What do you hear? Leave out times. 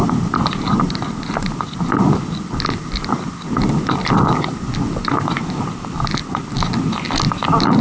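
Windsurf board knocking and slapping over chop, with water splashing against it, heard muffled as through a waterproof action-camera case. The bumps come irregularly.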